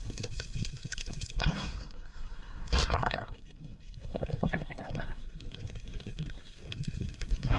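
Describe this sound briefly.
Water gurgling and sloshing around an underwater camera as the diver moves, with about five short, loud rushes of water or bubbles.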